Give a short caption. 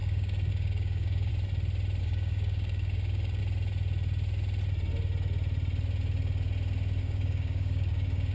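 An engine idling steadily, a low even hum that holds through the whole stretch.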